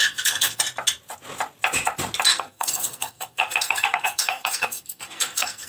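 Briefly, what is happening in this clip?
Kitchen knife chopping shallots and garlic on a wooden cutting board: rapid, irregular knocks of the blade against the wood.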